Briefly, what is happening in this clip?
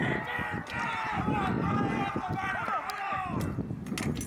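Many re-enactors in a mêlée shout and yell, with the sharp clacks of weapons striking shields and poles.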